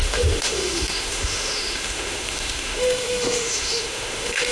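A pigeon cooing over and over, with small birds chirping faintly. Near the end, two sharp taps of an egg being cracked on the rim of a bowl.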